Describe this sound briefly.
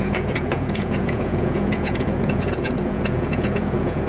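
Steady low hum of a running engine, with sharp metallic clicks and clinks scattered through it as an adjustable wrench works on the bolts of a fuel transfer pump.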